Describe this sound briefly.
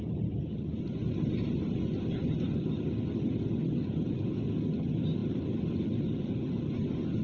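Steady low cabin roar of a jet airliner's engines and rushing air, heard from a window seat while the plane climbs out shortly after take-off, with faint passenger voices underneath.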